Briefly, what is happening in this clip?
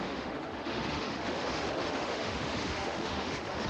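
Strong wind buffeting the microphone over the rush of water past the hull of a large sailing yacht driving hard under sail at about 21 knots. Loud and steady throughout.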